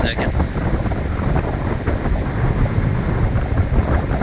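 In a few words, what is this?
wind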